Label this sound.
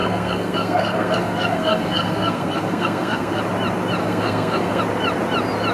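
bird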